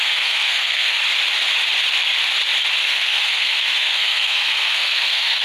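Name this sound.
stream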